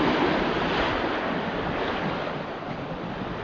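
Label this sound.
waves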